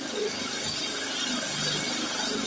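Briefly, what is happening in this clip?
AgustaWestland AW139 helicopter on the ground with its twin turboshaft engines running and main rotor turning: a steady high turbine whine over a broad rush of engine and rotor noise.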